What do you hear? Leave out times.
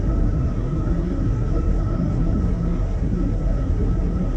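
Helicopter in steady flight: a constant heavy rotor and engine rumble with a steady high whine over it, unchanging throughout.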